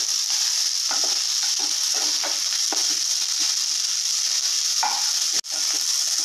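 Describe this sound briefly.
Spatula stirring and turning poha (flattened rice) with potatoes in a non-stick frying pan, in many irregular scraping strokes over a steady sizzle of the food frying in oil.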